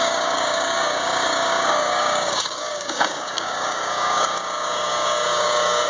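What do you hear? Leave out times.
Engine and hydraulics of a log splitter running steadily while it splits oak rounds on a four-way wedge.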